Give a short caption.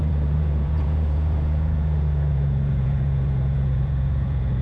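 Engine of a slow-moving farm vehicle running steadily, its low note dropping and rising several times with the throttle.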